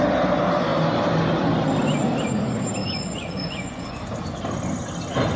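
Mack rear-loader garbage truck's diesel engine running with a steady low hum that slowly gets quieter. There are a few short chirps in the middle and a knock or two near the end.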